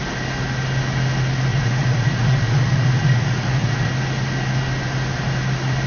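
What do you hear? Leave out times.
Steady fan noise: an even hiss with a low hum and a faint high whine.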